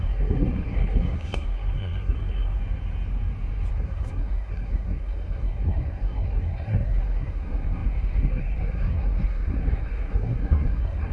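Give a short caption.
Steady low engine rumble from the boat carrying the recorder, with wind gusting against the microphone now and then.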